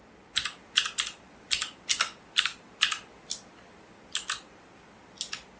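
Typing on a computer keyboard: about fourteen quick key clicks at uneven spacing, some in close pairs.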